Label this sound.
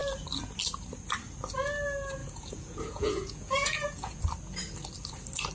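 cat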